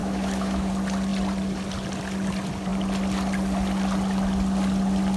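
Small waves lapping and trickling among shoreline boulders, with a steady low hum underneath throughout.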